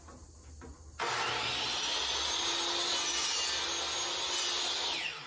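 DeWalt miter saw starting suddenly about a second in, running as it cuts the end off a 1x2 furring strip, then winding down with a falling pitch near the end.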